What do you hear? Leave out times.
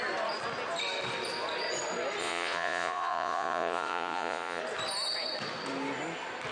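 Basketball game in play on a hardwood gym court: a basketball bouncing and sneakers squeaking in short, high chirps, over a steady murmur of voices and shouts from players and spectators, echoing in the large gym.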